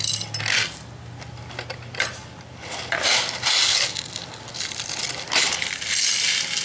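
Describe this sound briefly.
Small gravel pebbles scraped up by a plastic toy excavator's bucket and poured into toy dump trucks.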